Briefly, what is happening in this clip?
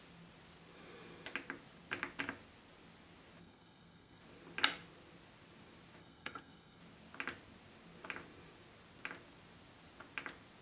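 Bosch dishwasher control-panel button pressed again and again.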